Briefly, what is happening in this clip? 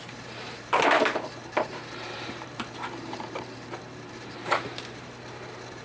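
A putty knife scraping and tapping on a board while working two-part epoxy paste: a few short scrapes and knocks.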